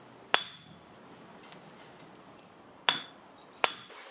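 Hammer tapping a chromed steel vice handle bar: three sharp metallic clinks, each with a brief high ring, one about half a second in and two close together after about three seconds.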